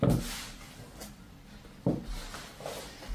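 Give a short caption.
Objects being handled: scattered knocks and clicks.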